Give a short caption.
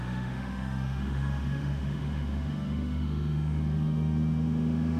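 CrossCountry Voyager (Class 220/221) diesel-electric multiple unit, its underfloor diesel engines running steadily at idle.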